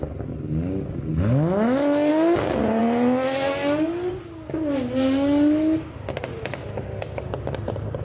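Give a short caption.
Nissan Skyline R34's straight-six engine revving hard as the car pulls away, pitch rising steeply, dropping and climbing again through gear changes.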